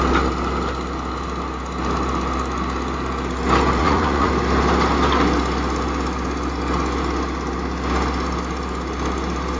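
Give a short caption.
Caterpillar E120B hydraulic excavator's diesel engine running steadily under digging load.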